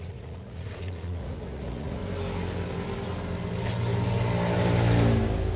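A car passing close by: its engine and tyre noise build up, peak, then drop in pitch as it goes past.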